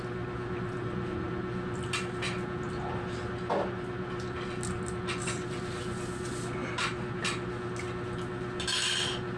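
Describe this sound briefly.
Plates and utensils clinking now and then while people eat.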